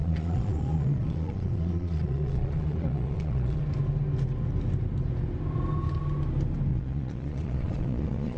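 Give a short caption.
MAZ-206 city bus driving, heard from inside the cabin: a steady engine and road rumble.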